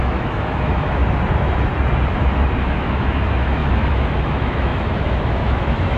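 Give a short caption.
Jet engines of a Boeing 777 on final approach passing low.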